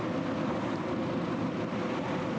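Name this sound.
machine drone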